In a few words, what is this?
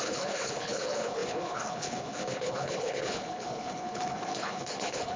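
pencil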